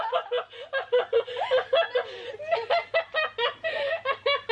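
A girl laughing in a rapid string of high-pitched bursts, about four a second.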